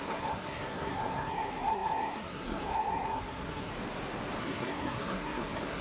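Tsunami floodwater rushing and churning through a street, a steady loud roar of water. A thin high tone is held three times for under a second each in the first half.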